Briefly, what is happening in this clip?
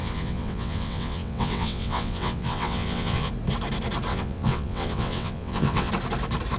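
Graphite pencil scratching across drawing paper in quick shading strokes, broken by many short pauses as the pencil lifts, with a few light taps.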